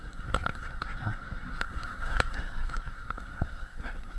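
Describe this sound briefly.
Skis running over snow as picked up by a camera carried by the skier: a low rumble with many irregular sharp knocks and scrapes, over a steady high hum.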